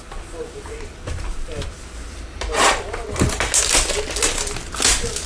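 Clear plastic wrap crinkling and tearing as a trading card box is unwrapped by hand, a run of sharp crackles starting about two and a half seconds in.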